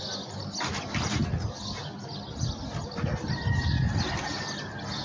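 Tame caller bulbuls chirping in short scattered notes, with one thin held whistle in the middle, over low rumbling bumps that are loudest about four seconds in.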